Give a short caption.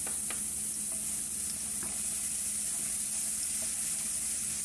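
Minced garlic, ginger and onion hitting hot melted butter in a nonstick wok.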